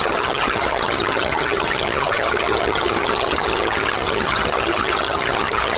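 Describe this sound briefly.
Creek water running and splashing over rocks in a small cascade: a steady, unbroken rush with fine bubbling.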